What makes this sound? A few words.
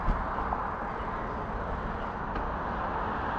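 wind noise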